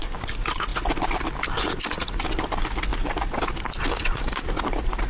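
Close-miked chewing of raw marinated shrimp: a dense run of wet mouth clicks and smacks, irregular and continuous.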